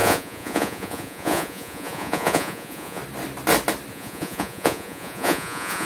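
Latex balloons being handled and tied together, rubbing and squeaking against each other in irregular short bursts.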